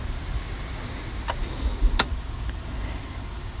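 Rear-armrest pop-out cup holder of a BMW X3 being pushed back in and its lid closed: two sharp plastic clicks, the second louder, and a faint third, over a faint low hum.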